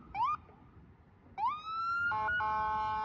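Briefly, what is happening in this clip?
Ambulance emergency siren starting up.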